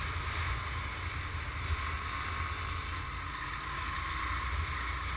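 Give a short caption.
Wind rushing over the camera's microphone on a moving motorcycle, with the bike's engine running underneath as a low rumble.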